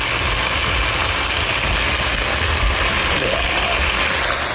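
Beef steaks sizzling in their juices in a nonstick frying pan: a steady, faint sizzle with small crackles.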